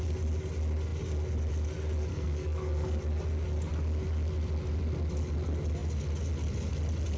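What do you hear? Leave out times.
Two drag-racing motorcycles at the starting line, their engines running with a loud, steady deep rumble.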